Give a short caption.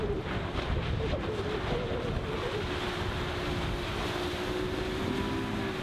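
Mercury 150 hp oil-injected two-stroke outboard running at speed.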